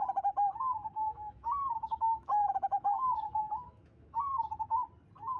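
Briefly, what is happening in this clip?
Caged zebra dove (perkutut) singing.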